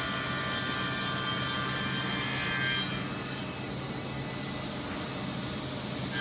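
A circular saw blade on a 5-axis CNC machining center's spindle spins with a steady high whine over a low machine hum. About two and a half seconds in it cuts into the wooden panel, and the whine gives way to a hissing sawing noise for about three seconds before the whine returns near the end.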